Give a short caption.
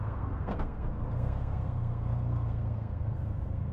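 Bajaj RE 205 auto-rickshaw engine running steadily while it is driven, heard from the driver's seat along with road noise.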